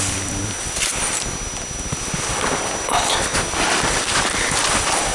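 A few faint, scattered knocks of a large Busse custom knife chopping into green wood, the sharpest about two and a half seconds in.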